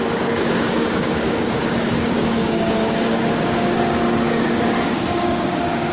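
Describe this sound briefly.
Diesel engine of an Altec bucket truck running.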